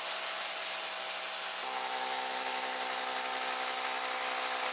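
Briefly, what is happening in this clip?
Electric hammer drill drilling into concrete in three long runs.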